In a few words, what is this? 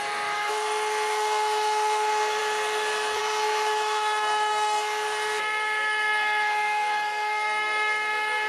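router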